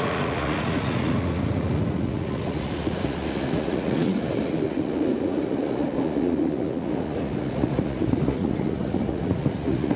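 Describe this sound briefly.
Freight train passing.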